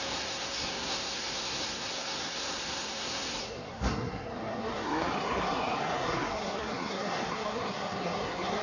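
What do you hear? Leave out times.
Deckel Maho DMC 104 V linear vertical machining center running, a steady hiss over a few steady hum tones.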